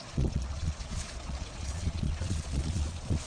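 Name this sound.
wood knocks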